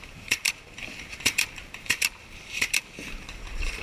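Paintball markers firing: ten sharp pops in quick pairs, about one pair every two-thirds of a second. The shooting stops about three seconds in.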